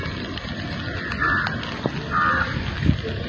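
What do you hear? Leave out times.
Outdoor ambience by floodwater.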